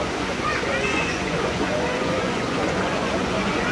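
Steady rushing of flowing water from a natural hot spring, with faint voices in the background.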